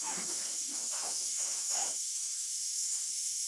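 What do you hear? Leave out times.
Watery curry gravy hissing steadily on the heat in a steel kadai.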